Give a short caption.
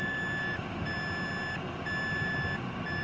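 Keys jangling and clicking.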